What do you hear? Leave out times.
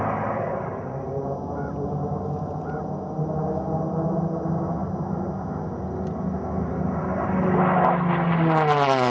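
Unlimited-class piston-engine racing warbird at full power, flying two low passes. Each pass builds to a peak.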